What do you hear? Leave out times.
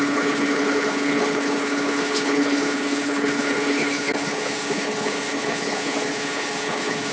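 A steady hum of several held tones over a faint hiss, with the set of tones shifting a few times.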